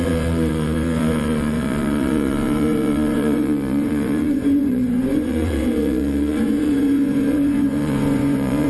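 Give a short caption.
2008 Kawasaki Ninja 250R's parallel-twin engine running hard at high revs under the rider, heard from an onboard camera with wind rush.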